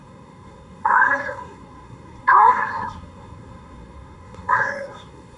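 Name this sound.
cat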